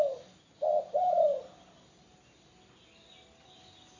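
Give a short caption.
Spotted dove (tekukur) cooing in repeated phrases.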